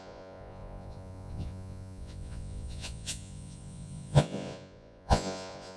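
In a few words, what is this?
handgun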